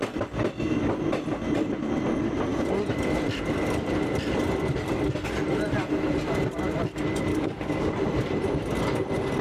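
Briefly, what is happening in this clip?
Tapovan Express passenger train running along the line, heard from an open coach doorway: a steady rumble and clatter of the coaches' wheels on the rails, with frequent clicks over rail joints.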